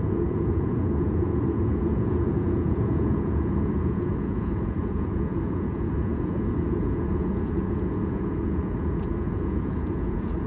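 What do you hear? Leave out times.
Cabin noise of a Boeing 737-800 taxiing: its CFM56-7B turbofan engines run at low thrust under a steady low rumble.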